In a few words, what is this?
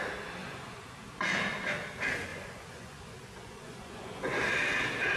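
crying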